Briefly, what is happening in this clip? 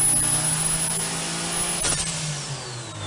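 Single-turbo Nissan VQ35DE 3.5-litre V6 at high revs on a dyno pull, with a steady high whine over the engine note.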